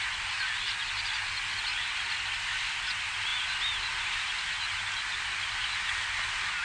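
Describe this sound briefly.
A dense chorus of many birds' high chirps and twitters.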